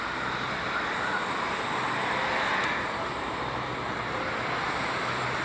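Boeing 787-8 twin-engine jet airliner accelerating down the runway on its takeoff roll, its turbofans at takeoff power making a steady rushing noise.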